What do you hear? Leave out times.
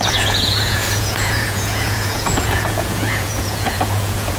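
Outdoor ambience with small birds chirping and singing now and then over a low steady background rumble.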